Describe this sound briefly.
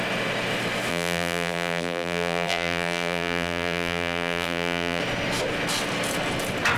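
Steady low mechanical hum of running machinery, with a few light clicks and knocks over it.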